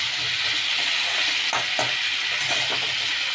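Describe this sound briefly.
Potatoes, tomatoes and green chillies sizzling in oil in a metal wok over a raised gas flame, with a perforated metal spatula scraping and knocking against the pan in irregular strokes as they are stirred.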